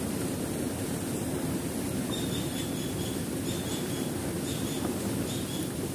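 Small wooden boat's motor running steadily as the boat moves up a creek, a dense low drone. Faint short high-pitched chirps come through around the middle.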